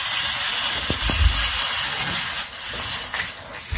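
Spinach gravy simmering in a pan with a steady soft hiss, while it is stirred with a wooden spatula; a few soft knocks about half a second in and again near the end.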